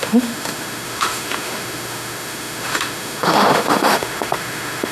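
A few scattered computer keyboard keystrokes and clicks, with a short rustling noise a little past halfway.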